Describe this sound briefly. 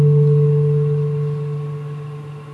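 Last acoustic guitar chord ringing out.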